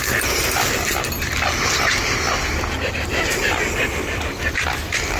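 A dog panting faintly.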